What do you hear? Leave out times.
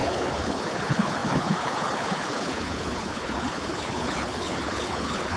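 Diesel-hauled container freight train passing at a distance: an even rushing noise of the train on the rails.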